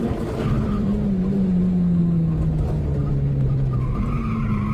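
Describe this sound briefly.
Opel Astra GSi engine at full effort through a lap, heard from inside the cabin.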